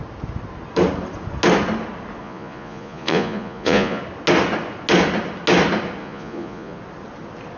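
A series of seven loud bangs as waste is thrown into the metal load bay of a panel van, each with a short ringing tail. Two come about half a second in, then five more follow in a steady run about half a second apart.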